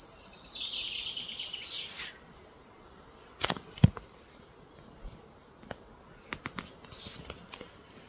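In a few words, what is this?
bird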